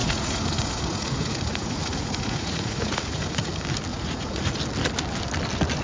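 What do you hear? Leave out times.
Knife carving a roast pork joint and its crackling on a wire grill rack over a campfire: quiet tearing and scattered crackles and clicks.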